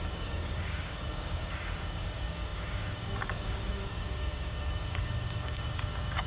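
Outdoor ambience dominated by a steady low rumble of wind on the microphone, with a few faint sharp clicks and faint bird chirps.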